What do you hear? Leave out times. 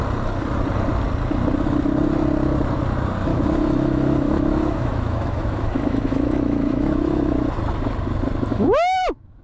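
Motorcycle engine running on an off-road ride.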